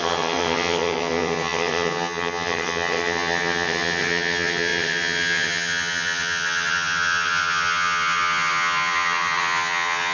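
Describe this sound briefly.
Shelby GT500's supercharged V8 under load.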